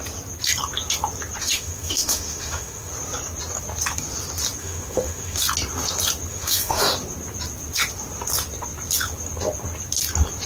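Close-miked chewing: quiet, irregular wet clicks and smacks of a mouth eating, with soft squishing as curry-soaked rice is mixed by hand.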